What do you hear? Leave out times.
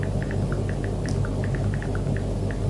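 iPhone on-screen keyboard clicks as a message is typed: a fast, irregular run of short ticks at slightly differing pitches, over a low steady hum.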